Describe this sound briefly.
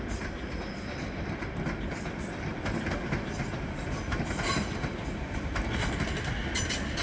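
Trains moving through a station: rumble of wheels on rail with scattered clicks and short squeals from the wheels.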